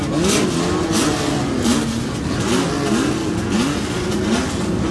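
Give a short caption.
Several historic Lotus racing car engines running together, repeatedly blipped and revved in overlapping rising and falling notes as the cars move off one after another.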